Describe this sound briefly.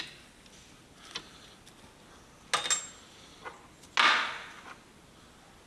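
Metal parts and hand tools being handled at a workbench vise.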